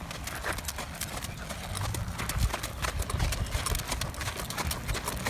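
Hooves of a trotting horse striking a sand-and-gravel arena surface in a steady run of hoofbeats.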